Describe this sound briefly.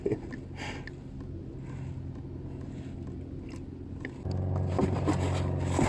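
Irregular knocks and clatter of oars and gear aboard a wooden Mirror dinghy.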